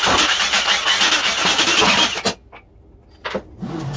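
CNC router gantry rolled by hand along new steel linear rails, the ball-bearing carriages giving a steady rolling hiss that stops suddenly about two and a half seconds in.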